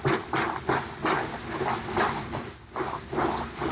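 Rustling of a layered cosplay dress's fabric as it is lifted and handled: a series of short, irregular rustles.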